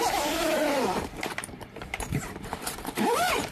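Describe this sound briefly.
A suitcase's interior zipper being run back and forth several times, some runs giving a brief rising and falling whine, mixed with the rustle of the nylon lining being handled.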